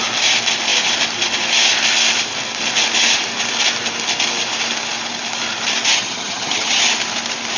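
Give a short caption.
Consumer ground fountain firework spraying sparks.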